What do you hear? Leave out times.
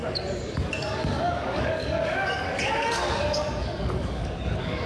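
Basketball game sound in a large gymnasium: players and spectators calling out over one another, with a basketball bouncing on the hardwood floor in sharp knocks, all echoing in the hall.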